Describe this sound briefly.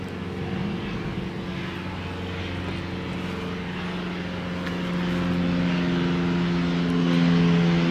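An aircraft passing overhead.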